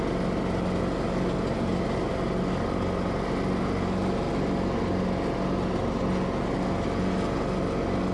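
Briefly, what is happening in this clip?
Troy-Bilt riding lawn mower engine running steadily at cutting speed while the mower drives and cuts grass, with an even, unbroken engine hum.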